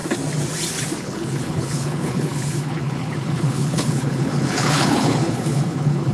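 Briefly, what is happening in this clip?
Car running, heard from inside the cabin.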